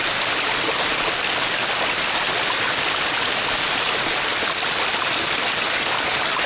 Aniseed Valley Road, Aniseed Valley, New Zealand - Waterfall
Water gently making its way down the rock-face to a small pool. Australian sheep dog in the background